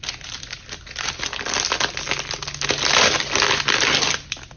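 Clear plastic packaging sleeve crinkling and crackling as it is handled and pulled open around a set of cash envelopes, loudest about three to four seconds in.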